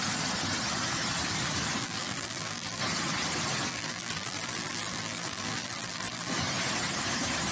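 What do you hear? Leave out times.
Cars driving through a flooded street, engines running as they push through the water, over a steady hiss of heavy rain and floodwater.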